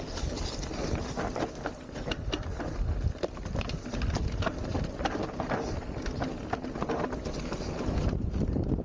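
Mountain bike riding down a rough trail: a continuous rush of tyre and wind noise on the microphone, with many sharp, irregular knocks and rattles from the bike jolting over the ground.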